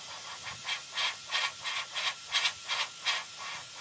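Airbrush spraying paint into a clear polycarbonate RC car body: a hiss triggered on and off in quick short bursts, about three a second.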